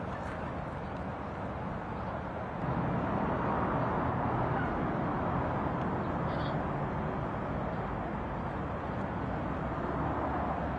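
Steady outdoor street ambience: an even noise with a low rumble, which steps up in level about two and a half seconds in.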